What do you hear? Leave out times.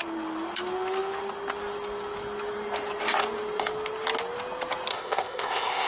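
Clear tape being pulled off the roll and pressed down onto the foam wing of an EPP RC plane: scattered crackles and clicks.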